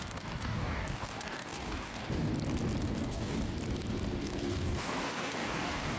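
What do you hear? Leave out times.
Strong, gusty storm wind with rain on wet pavement, the wind buffeting the microphone.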